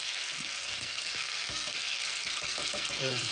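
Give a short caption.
Butter sizzling and bubbling in a stainless steel pot as it melts over garlic and ginger peels and rosemary.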